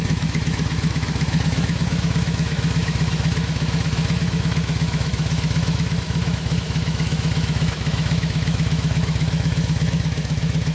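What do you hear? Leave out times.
Harley-Davidson Street Glide V-twin idling steadily with a pulsing beat through Bassani Boom Cans exhaust, loud.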